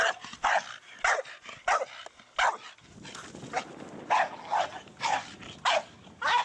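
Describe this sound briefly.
Staffordshire Bull Terrier barking in quick flurries of short, sharp barks while playing with a ball.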